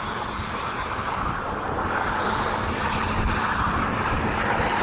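Steady rushing background noise over a low rumble, slowly growing louder, with one faint knock about three seconds in.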